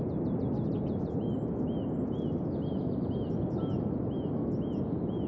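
A steady rush of breaking surf, with a small songbird calling over it. The bird gives a quick run of falling notes, then a short rising-and-falling chirp repeated about twice a second.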